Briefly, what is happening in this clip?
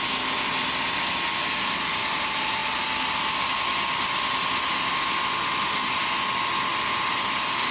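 Automatic stone-turning lathe at work: a motor-driven circular diamond blade grinds into a rotating stone cylinder. It makes a steady, loud grinding hiss with a constant high whine.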